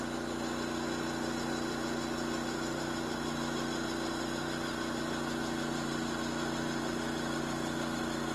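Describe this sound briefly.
Bandsaw mill's engine running steadily under load as its band blade saws through a 48-inch maple log.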